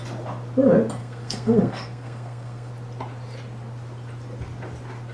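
Cutlery clinking against ceramic bowls, with two short hummed "mm" sounds about a half and one and a half seconds in as someone tastes the food. After that only a few faint clicks over a steady low hum.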